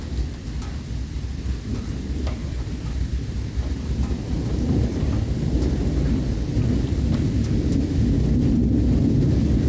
Soundscapes > Nature
STORM-Samsung Galaxy Smartphone Thunderstorm, Heavy Rain, Distant Booming Thunder Roll Nicholas Judy TDC
A thunderstorm with heavy rain and distant booming rolls.
distant, rain, boom, roll, thunderstorm, Phone-recording, heavy